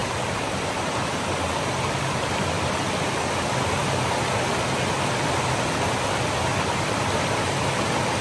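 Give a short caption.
Steady, fairly loud rush of flowing water from a stream or small waterfall, growing slightly louder over the stretch.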